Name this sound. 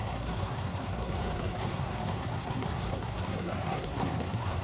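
monster truck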